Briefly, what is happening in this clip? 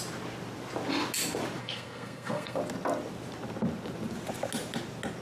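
Small clamps and hose being handled and clasped onto rubber fuel hoses: scattered light clicks and taps.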